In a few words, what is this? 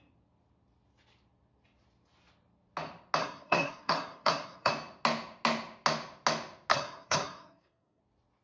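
hammer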